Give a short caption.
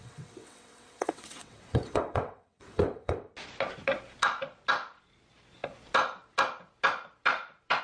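Hatchet handle knocked down onto a wooden block to drive the head onto it.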